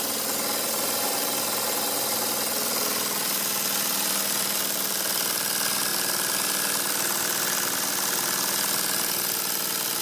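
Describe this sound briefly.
Homemade single-cylinder steam engine running fast at full throttle, with a steady hiss of steam escaping around it.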